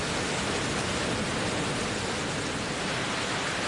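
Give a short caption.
Iguazú Falls: a steady roar of heavy water pouring down the cascades.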